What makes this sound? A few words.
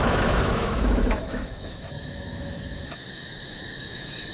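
safari vehicle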